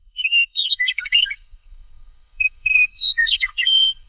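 A songbird singing two short phrases of clear whistled notes running into quick warbling runs, with a pause of about a second between them.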